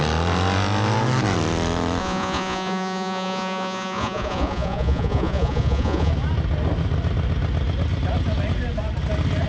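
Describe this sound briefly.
Motorcycle engines revving and accelerating in eighth-mile sprint heats, the pitch climbing and falling as the bikes rev up and pull away, over a steady engine drone.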